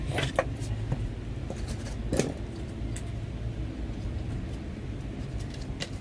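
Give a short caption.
A few light clicks and taps of a thin balsa sheet being handled, laid onto the wing's ribs and pressed down by hand, over a faint low hum.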